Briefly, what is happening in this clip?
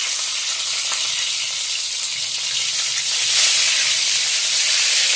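Dalagang bukid (fusilier fish) frying in hot oil in a wok.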